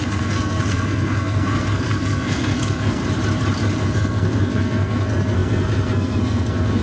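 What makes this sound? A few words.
diesel locomotive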